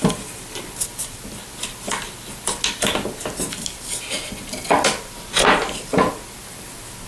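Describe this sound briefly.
Small neodymium magnets being pushed and slid with a wooden dowel between square steel bars: scattered metallic clicks, taps and scrapes, with a few sharper clicks as magnets snap against the steel.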